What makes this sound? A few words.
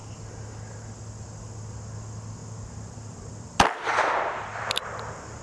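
revolver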